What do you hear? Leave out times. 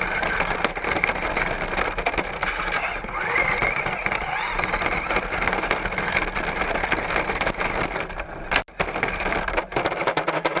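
Onboard sound of a Traxxas Rustler VXL RC truck driving hard on sand: the brushless motor's whine rising and falling with the throttle over a dense rush of tyre and sand noise.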